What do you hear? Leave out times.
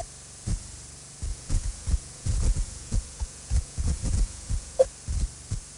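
Wind buffeting an outdoor nest-camera microphone: faint, irregular low thumps and rumbles.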